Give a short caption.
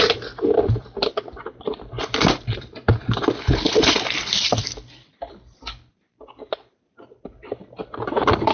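Trading-card packaging being torn open and handled: crackly tearing and crinkling of a box and pack wrapper, with cards tapped and shuffled in the hands. It comes in several bursts with short pauses between them.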